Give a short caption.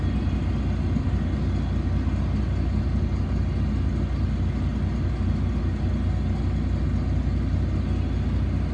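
Steady low rumble of a city bus's engine, heard from inside the bus.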